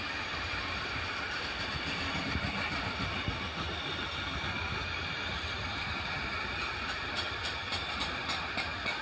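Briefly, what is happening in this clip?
Freight train of covered bogie coal hopper wagons rolling past: a steady rumble and rail noise.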